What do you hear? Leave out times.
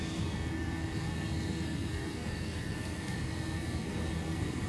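Airbus A321's jet engines heard from inside the cabin during the climb after takeoff.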